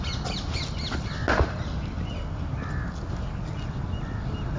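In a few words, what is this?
knock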